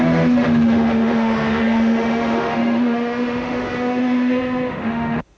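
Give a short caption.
Racing motorcycle engines running hard at high revs, several engine notes at once, holding a steady pitch.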